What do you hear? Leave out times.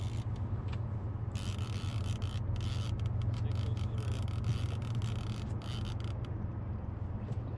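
Boat motor running with a steady low drone, overlaid by irregular scraping and clicking from the rod and reel as a chinook salmon is fought.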